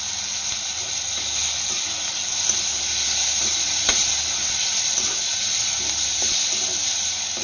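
Onion, garlic and spice masala sizzling in hot oil in a kadhai, with chopped tomatoes and green chillies just added, while a metal spatula stirs it. A steady sizzle with an occasional tap of the spatula on the pan, the sharpest about four seconds in.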